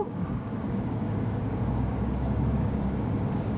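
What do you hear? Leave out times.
Car interior noise while driving: a steady low rumble of engine and road noise.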